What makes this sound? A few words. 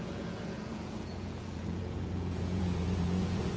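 vehicle engine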